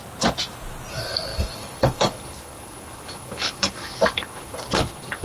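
Interlocking vinyl flooring planks being slid across a plywood subfloor and pressed into place, giving a scattered series of sharp clicks and knocks, the loudest about four and a half seconds in.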